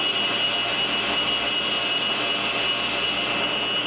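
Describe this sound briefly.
Mondial stand mixer's motor running steadily at a raised speed, its wire whisk whipping cream in the steel bowl.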